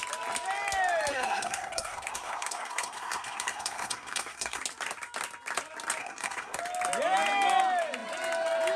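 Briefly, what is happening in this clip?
Audience applauding and cheering, with many shouts and whoops over steady clapping.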